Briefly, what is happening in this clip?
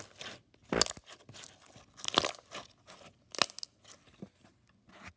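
Crunchy slime crackling and popping as it is pressed and squeezed.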